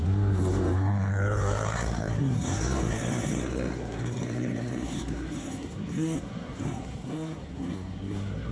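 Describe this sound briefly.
Small kids' dirt bike engine running as it is ridden, its pitch rising and falling with the throttle.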